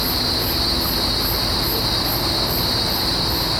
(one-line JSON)
{"title": "青蛙阿婆的家, 埔里鎮桃米里 - In the woods", "date": "2015-09-04 06:15:00", "description": "Cicada sounds, Insect sounds, Birds singing, Dogs barking\nZoom H2n MS+XY", "latitude": "23.94", "longitude": "120.94", "altitude": "475", "timezone": "Asia/Taipei"}